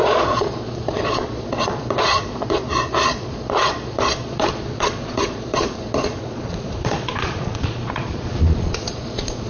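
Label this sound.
knife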